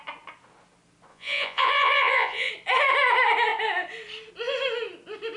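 A woman's laughter tails off in the first second; after a short pause a long, loud burst of high-pitched laughter breaks out and slowly fades.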